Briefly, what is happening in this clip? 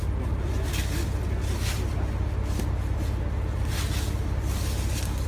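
Wind buffeting the microphone: a steady low rumble.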